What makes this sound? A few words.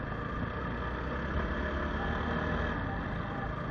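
motorcycle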